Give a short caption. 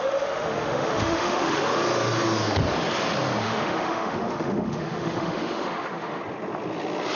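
Jeep Renegade SUV pulling away fast on a dirt track.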